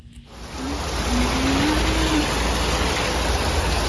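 Outdoor street ambience: a steady rushing noise with a deep rumble, coming in about half a second in, with a faint rising tone midway.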